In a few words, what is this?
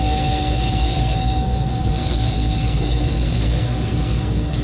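singing bowl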